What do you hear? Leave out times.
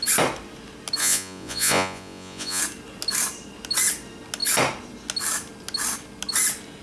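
The lift servo of an RC4WD snow plow on an RC crawler, whirring in short bursts as the plow is raised and lowered.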